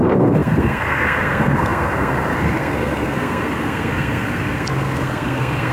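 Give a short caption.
Jet airliner engines on a runway.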